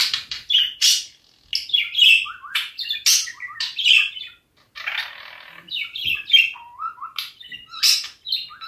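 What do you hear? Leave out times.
Budgerigar warbling: a fast, unbroken stream of chirps, clicks and short buzzy whistles.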